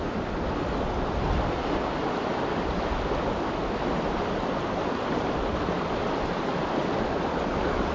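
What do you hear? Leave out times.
Steady rush of a fast-flowing creek riffle.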